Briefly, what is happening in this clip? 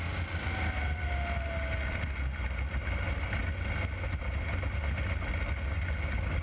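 360 sprint car's V8 engine running under race load on a dirt oval, heard from inside the open cockpit as a steady, loud drone.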